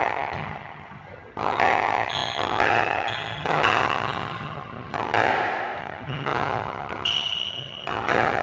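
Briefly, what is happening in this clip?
Squash rally.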